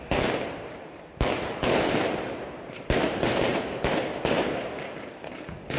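Aerial fireworks bursting overhead: about seven sharp bangs in quick succession, roughly a second apart, each trailing off in a long echoing crackle and rumble.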